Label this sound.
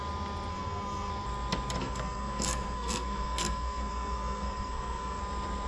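terminal hardware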